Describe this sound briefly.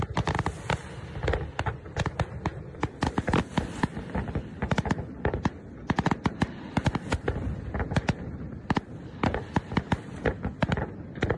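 Fireworks display.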